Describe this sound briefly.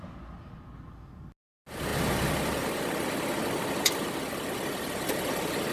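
Vehicle engine idling steadily, heard from beneath the vehicle, with a few light clicks.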